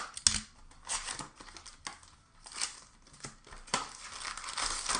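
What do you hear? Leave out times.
Wrappers of 2011-12 Upper Deck SPx hockey card packs being torn open and crinkled by hand, in irregular rustling bursts with a few sharp clicks.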